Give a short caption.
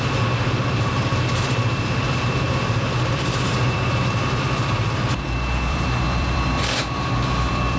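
Steady drone of a diesel locomotive heard from inside its cab as the train runs.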